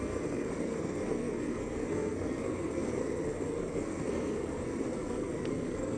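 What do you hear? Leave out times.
The L-CAT landing catamaran's diesel engines running steadily and loudly as the craft drives in and runs up onto the beach.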